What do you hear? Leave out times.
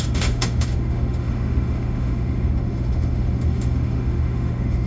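Quarters dropped one after another into a coin pusher arcade machine, clinking against metal and other coins in scattered clinks.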